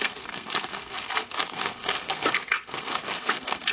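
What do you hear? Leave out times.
Countertop blender blending a frozen-fruit protein smoothie.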